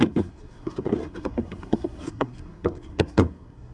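Irregular clicks and knocks of a screwdriver working the remaining fastener on the plastic air box lid of a 1991 Jeep Cherokee, about one to three sharp knocks a second.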